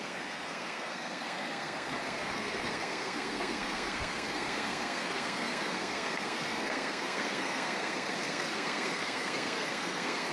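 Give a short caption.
Rocky stream rushing over stones in shallow rapids.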